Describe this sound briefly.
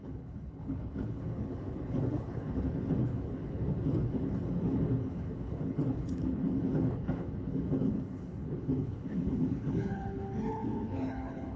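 Sunrise Izumo sleeper train running, heard from inside a compartment.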